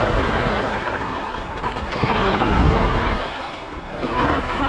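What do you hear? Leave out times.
Skis hissing and scraping over snow, with wind rushing on the microphone, the noise swelling and fading with a few brief dips.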